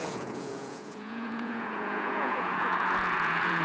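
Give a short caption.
Rally car engine running steadily, heard from inside the cabin.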